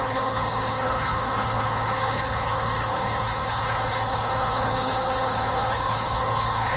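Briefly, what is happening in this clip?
Diesel engine of a brick delivery lorry running steadily to drive its truck-mounted crane's hydraulics, with steady tones from the running machinery and a few knocks as the crane handles brick packs.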